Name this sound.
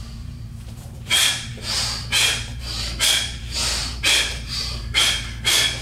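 breathing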